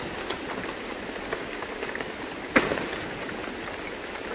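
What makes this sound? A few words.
insect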